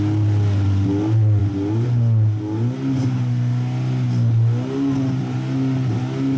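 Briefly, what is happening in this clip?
Race car engine.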